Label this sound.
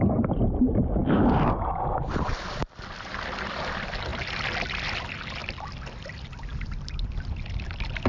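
kayak roll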